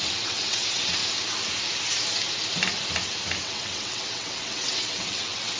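Diced carrots and chopped garlic sizzling in oil in a nonstick frying pan as they are stirred, a steady hiss. Three light clicks of the spatula against the pan come about two and a half seconds in.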